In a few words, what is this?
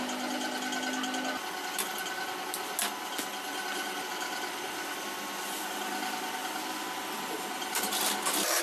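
sewing machine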